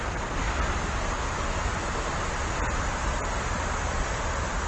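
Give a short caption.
Steady outdoor noise dominated by wind buffeting the microphone, a fluttering low rumble with a hiss above it.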